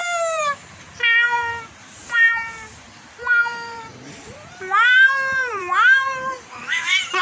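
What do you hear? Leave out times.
A calico cat meowing over and over, about a dozen drawn-out meows that each fall in pitch.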